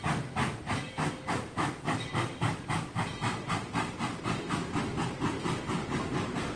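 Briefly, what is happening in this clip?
Tweetsie Railroad No. 12, a 4-6-0 steam locomotive, pulling away.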